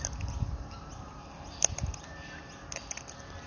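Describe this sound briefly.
Sulphur-crested cockatoo cracking sunflower seeds in its beak as it eats from a hand: scattered sharp cracks of husks splitting, over a low rumble.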